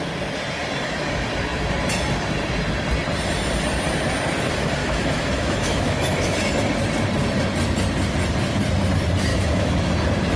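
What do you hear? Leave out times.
Freight cars of a long train rolling past on a curve: a steady rumble and clatter of steel wheels on rail, with a thin high-pitched wheel squeal from the flanges grinding on the curved rail coming in at times.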